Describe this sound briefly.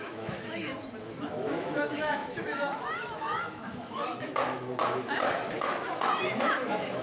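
Spectators chatting near the microphone, with several voices overlapping.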